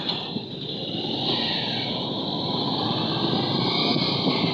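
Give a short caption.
Street traffic heard from a moving two-wheeler: steady engine and road rumble with wind on the microphone.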